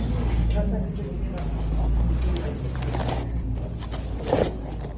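Laminated cardboard die-cut decorations being flipped through and handled, giving soft rustles and several short clicks, the sharpest a little before the end, over faint talking and a steady low rumble.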